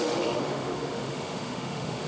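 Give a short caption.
British Rail Class 390 Pendolino electric train pulling in and slowing alongside the platform.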